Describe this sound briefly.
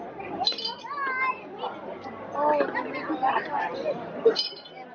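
Plastic ring-toss rings striking and clinking against rows of glass bottles: several sharp clinks.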